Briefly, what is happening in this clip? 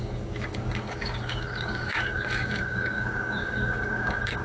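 Small clicks and light scrapes of a plastic action figure being handled.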